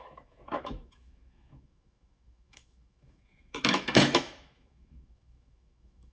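Handling noises of metal surgical instruments and a suture pad on a wooden tabletop: a few rustles and clicks, the loudest a quick clatter of several clicks about four seconds in.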